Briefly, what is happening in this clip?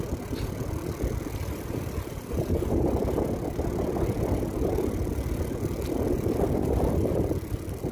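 Bicycle rolling along a paved lane.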